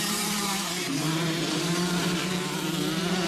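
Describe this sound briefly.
Several small youth motocross bikes running hard together, engines revving with overlapping, wavering pitches.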